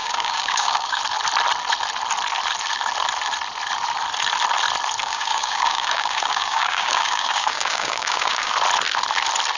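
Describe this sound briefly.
Underwater sound inside a crab pot, heard through a GoPro housing and played twenty times sped up.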